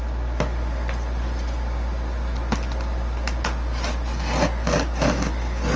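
Scissors working at the packing tape on a cardboard box. A few sharp clicks come spaced apart, then a quicker run of snips and scraping begins about four seconds in, over a steady low hum.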